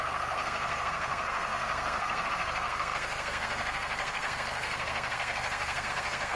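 Tracked snowcat running over snow: a steady, even engine-and-track noise. The sound changes abruptly a little past halfway, and there is a short click near the end.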